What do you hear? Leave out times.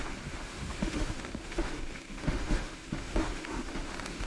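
Mountain bike being ridden over a rough natural forest trail: tyres rumbling over dirt, roots and rocks, with the bike rattling and knocking many times along the way.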